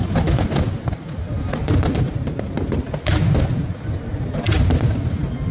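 Aerial fireworks shells bursting in a display: sharp bangs, several in quick clusters, over a continuous low rumble.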